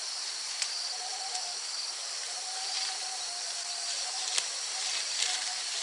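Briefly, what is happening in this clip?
Chorus of insects buzzing steadily at a high pitch.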